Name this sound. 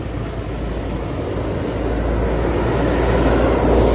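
vehicle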